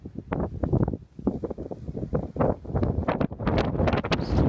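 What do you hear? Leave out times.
Strong wind buffeting the microphone in a blizzard.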